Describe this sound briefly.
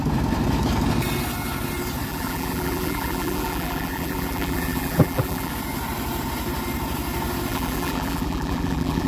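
Homemade bandsaw mill running steadily under its engine while dry acacia boards are fed through and sawn.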